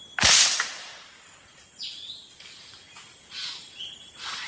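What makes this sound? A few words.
rifle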